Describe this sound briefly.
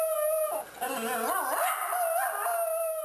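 A dog howling in imitation of a rooster's crow.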